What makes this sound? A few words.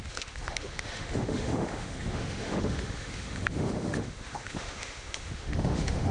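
wind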